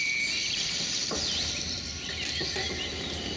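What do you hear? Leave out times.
Bird chirps, short whistled calls scattered through, over a steady high-pitched insect buzz, with a few faint clicks.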